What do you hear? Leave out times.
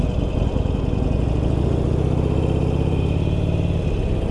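Cruiser motorcycle engine running at a steady, loud level while riding, with wind noise on the helmet camera.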